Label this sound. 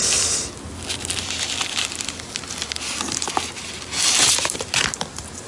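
padded mailer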